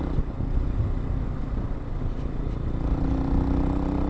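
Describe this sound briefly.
RPS Hawk-X 250 dual-sport motorcycle's single-cylinder engine running under way, heard from the rider's seat with wind noise.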